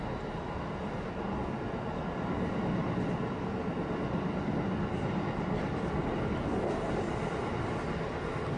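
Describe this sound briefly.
Shinano Railway electric train running along the line, heard from inside the passenger car.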